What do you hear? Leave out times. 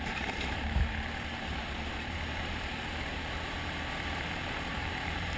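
Go-kart engines running at racing speed, heard from on board one kart in a pack, with heavy wind rumble on the microphone.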